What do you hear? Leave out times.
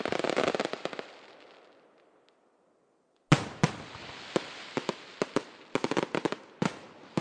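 Aerial firework shells bursting overhead.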